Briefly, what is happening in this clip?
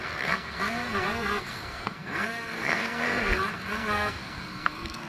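Motocross bike engine heard from on the bike, its pitch rising and falling over and over as the throttle is opened and closed through the turns.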